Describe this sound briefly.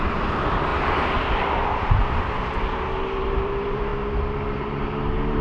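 Jet aircraft engines running loud and steady, a broad roar.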